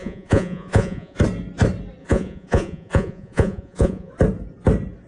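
Metal meat tenderizer mallet pounding raw ribeye steak on a cutting board to tenderize it: about a dozen even blows, a little over two a second, stopping near the end.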